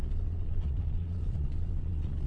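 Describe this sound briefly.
Car cabin noise while driving on a snow-covered road: a steady low rumble of engine and tyres.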